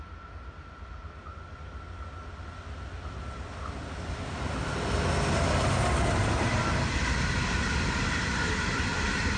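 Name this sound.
freight train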